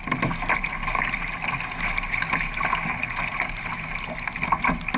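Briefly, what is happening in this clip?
Kayak being paddled through choppy water, heard from a camera on its bow deck: a steady wash of water against the hull broken by frequent, irregular splashes and slaps of spray.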